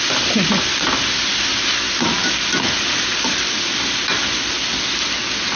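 Sliced peppers, onions and carrots sizzling as they sauté in a frying pan, stirred and tossed with nylon tongs, with a few sharp clicks of the tongs against the pan.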